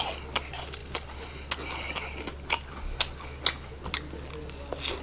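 A person chewing crinkle-cut fries and biting into a breaded fish sandwich, with sharp clicks about two a second.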